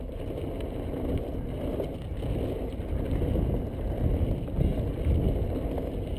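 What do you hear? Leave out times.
Yeti 575 mountain bike rolling fast down a gravel singletrack: tyres rumbling over the stony surface and the bike rattling, with wind rumble on the microphone.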